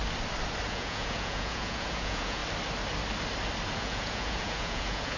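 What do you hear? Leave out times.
Heavy, torrential rain beating steadily on a palm-thatch roof and streaming off its fronds.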